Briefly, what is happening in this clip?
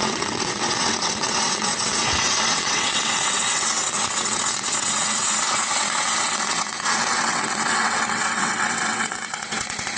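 Robotic MIG welding arc crackling and sputtering steadily as the robot lays a weld, throwing spatter.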